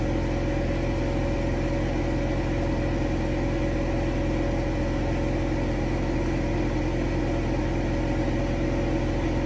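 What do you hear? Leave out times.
A steady mechanical hum that never changes.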